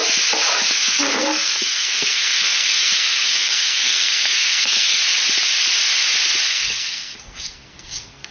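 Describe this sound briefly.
Lamb sizzling in a hot pan.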